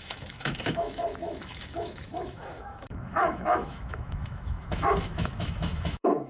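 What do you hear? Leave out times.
Dogs barking a few times, each bark loud and short, with low indistinct voices before them.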